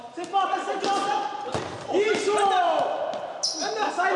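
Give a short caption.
Futsal game in an echoing indoor sports hall: the ball is kicked and thuds on the court a few times, sharp and sudden, while players shout to each other across the court.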